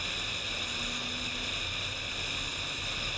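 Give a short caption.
Steady rush of wind and road noise on a camera mounted outside a Ferrari 458 Spider, with the car's 4.5-litre V8 running underneath.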